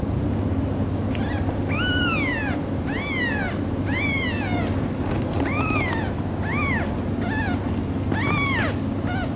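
Newborn kittens mewing over and over: thin, high calls that each rise and fall in pitch, about one a second, faint.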